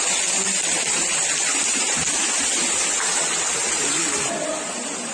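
Steady rush of flowing water, dropping somewhat quieter about four seconds in.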